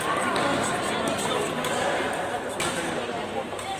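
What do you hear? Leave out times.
Badminton rackets hitting shuttlecocks during doubles rallies: sharp cracks at irregular intervals, over indistinct voices of players.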